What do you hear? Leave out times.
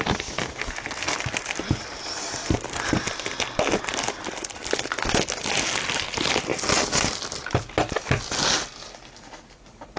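Foil-wrapped trading card packs crinkling and rustling as they are handled and pulled from a cardboard hobby box, with sharp taps and scrapes of cardboard.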